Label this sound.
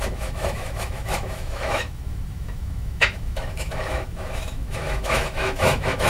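hand saw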